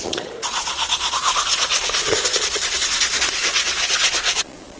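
Manual toothbrush scrubbing teeth with toothpaste: quick back-and-forth brushing strokes that cut off suddenly near the end.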